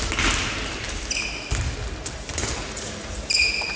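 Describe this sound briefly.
Badminton singles rally in a sports hall: a series of sharp racket strikes on the shuttlecock, short high squeaks of players' shoes on the court floor, and dull thuds of footfalls.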